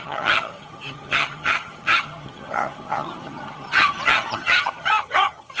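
Terriers barking repeatedly in short, sharp barks, turning into several high, pitch-bending yips near the end.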